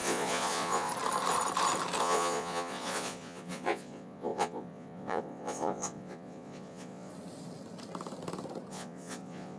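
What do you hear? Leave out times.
Dry food being decanted into swing-top glass jars.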